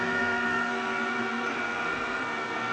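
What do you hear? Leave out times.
Multicam CNC router running.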